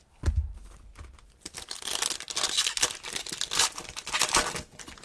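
Foil wrapper of a basketball trading-card pack crinkling and tearing as it is ripped open by hand, a crackly rustle from about two seconds in to about five seconds in. A soft thump about half a second in.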